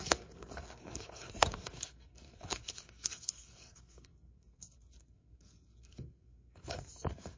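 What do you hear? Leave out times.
Paper-board packaging of a watch box being handled.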